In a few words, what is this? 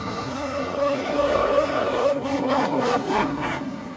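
snowmobile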